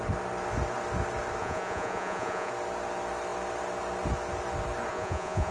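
Steady electrical hum of several fixed tones, with soft low bumps of handling here and there and a small cluster of them near the end, as a jumper wire is soldered onto the TV panel's circuit board.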